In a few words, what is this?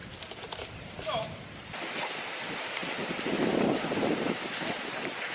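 whistle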